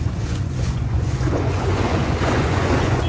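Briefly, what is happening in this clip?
Shoreline ambience: small waves washing on the sand and wind on the microphone over a steady low drone.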